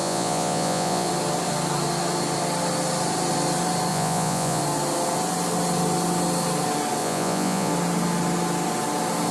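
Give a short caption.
Loud, steady drone of blast furnace cast house machinery, several held tones with one that pulses on and off.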